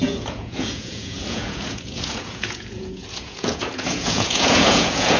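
Cloth and woven plastic sacking rustling and crinkling as they are handled and spread out as bedding under the fermenting millet, with a few small clicks and louder rustling near the end.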